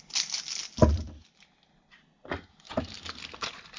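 Handling noise from packing small gimbal accessories, held in a plastic bag, into a zippered carrying case: light clicks and rustles, with a dull thump about half a second in and another knock about two seconds in.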